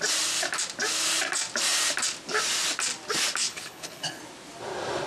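Plastic trigger spray bottle misting a houseplant's leaves: a quick series of short hissing sprays, about two a second, which stops about three and a half seconds in.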